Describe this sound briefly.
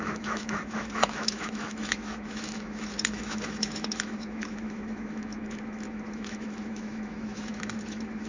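Slices of bread being torn and broken apart by hand, giving scattered light crackles in a few clusters, over a steady low hum.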